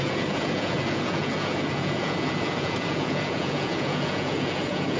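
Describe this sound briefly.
Ice cream roll machine's R32 refrigeration unit running: the compressor and condenser fan give a steady mechanical running noise with a faint thin whine, as the steel pan freezes over.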